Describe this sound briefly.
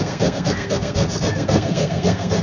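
Fresh ginger being grated on a handheld rasp grater: rapid, rhythmic scraping strokes of the fibrous root across the fine metal teeth.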